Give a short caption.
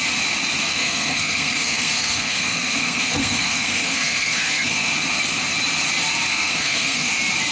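Large vertical band saw running and ripping log wood: a steady loud hiss of the blade cutting.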